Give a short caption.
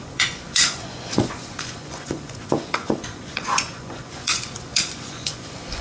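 Metal feeding spoon clinking and scraping against a bowl as mashed potato and egg yolk are scooped up: about a dozen sharp, unevenly spaced clinks, some with a short ring.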